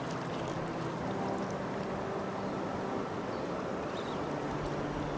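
Fast-flowing river water rushing steadily, an even wash of noise with no breaks.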